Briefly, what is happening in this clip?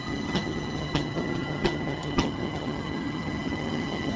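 Southern Class 377 Electrostar electric multiple unit pulling away, its traction motors giving a whine that rises in pitch as it accelerates, over a steady rumble.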